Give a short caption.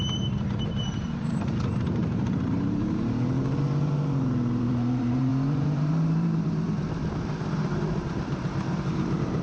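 Suzuki GT750 A's two-stroke three-cylinder engine running under way. Its pitch rises and falls several times as the bike speeds up and eases off.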